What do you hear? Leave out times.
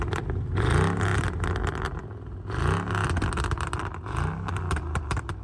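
Mercedes-Benz E55 AMG's supercharged V8 revving up and down again and again as the rear wheels spin and the car slides through wet snow.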